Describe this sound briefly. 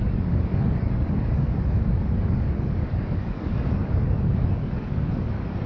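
Wind buffeting the microphone.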